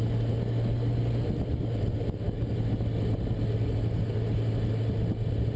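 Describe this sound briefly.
Motorcycle engine heard from the rider's seat while riding.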